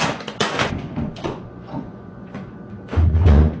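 Rustles and knocks of a laundry basket and a plastic detergent tub being handled, then a louder thump near the end as the laundry closet door opens onto the stacked washer and dryer.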